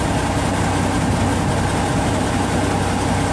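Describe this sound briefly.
NE 81 diesel railcar idling at a standstill, a steady engine hum.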